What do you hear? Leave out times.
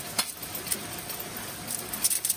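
Centrifugal spinner basket full of freshly made screws spinning fast: a steady whir with a faint steady whine, and scattered sharp clicks.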